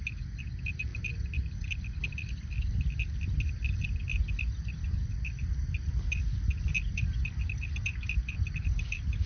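An insect chirping in a steady, even rhythm of about three or four short chirps a second, over a steady low rumble.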